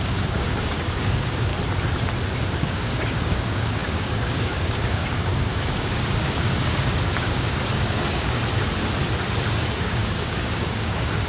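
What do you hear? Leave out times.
Heavy rain falling on broad papaya leaves, a steady hiss of rain.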